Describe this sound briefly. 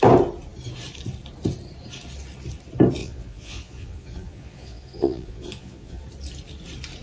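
Pizza dough being kneaded by hand in a ceramic bowl.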